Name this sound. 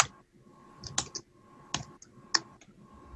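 keyboard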